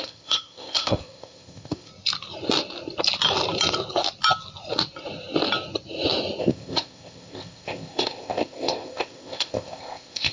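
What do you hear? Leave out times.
Close-up crunching and chewing of a mouthful of sesame seeds and frozen passion fruit: many sharp, irregular crackles. A spoon clinks and scrapes against a glass mug now and then.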